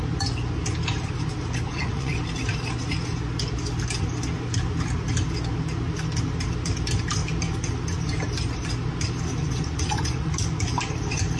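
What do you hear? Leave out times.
Eggs and sour cream being beaten by hand in a glass bowl: a utensil clicking again and again against the glass, over a steady low hum.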